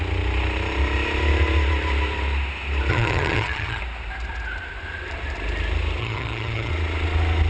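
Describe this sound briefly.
Go-kart motor pulling through laps, its pitched whine rising along the straights and dropping away into each corner, over a steady low rumble.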